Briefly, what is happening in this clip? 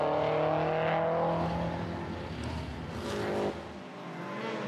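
Subaru Legacy RS Group A rally car's turbocharged 2.0-litre flat-four boxer engine revving hard and falling back again and again as the car accelerates, shifts and brakes; the pitch climbs in repeated sweeps and drops between them.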